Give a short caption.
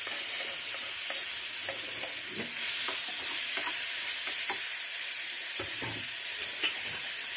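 Chopped tomatoes and bitter gourd sizzling in hot oil in a frying pan, with a wooden spatula knocking and scraping against the pan as they are stirred.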